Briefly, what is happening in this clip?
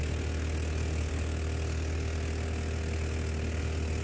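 Harbor Freight 459cc single-cylinder engine driving a 12 ft jon boat, running steadily at an even speed with no change in pitch.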